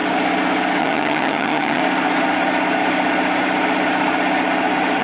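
U43102 piston air compressor, belt-driven by an electric motor running on 220 V, running steadily and loudly as it pumps air into its receiver tank.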